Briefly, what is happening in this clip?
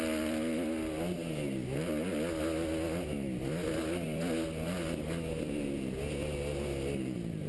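Kawasaki motocross bike's engine revving hard and easing off again and again, its pitch climbing and falling repeatedly with the throttle, heard close up from a helmet-mounted camera.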